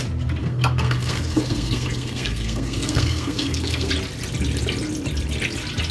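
Tap water running steadily into a kitchen sink as a pineapple is rinsed under it, with a sharp knock about a quarter second in.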